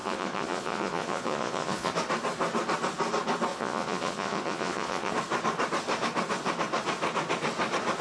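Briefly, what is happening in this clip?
Steam tank locomotive working hard, its exhaust coming in a fast, even run of beats, heard from an open carriage window just behind it.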